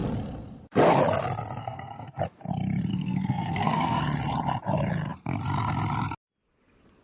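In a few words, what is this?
lion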